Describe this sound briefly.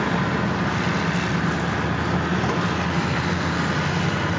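Diesel engines of several classic earthmoving machines, motor scrapers and crawler bulldozers, running together under work as one steady, heavy engine noise.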